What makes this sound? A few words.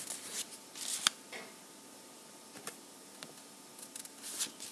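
paper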